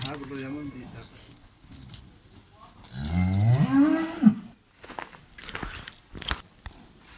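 A dairy cow mooing once, a call of about a second and a half that rises in pitch and then drops, about three seconds in. A few short soft knocks follow near the end.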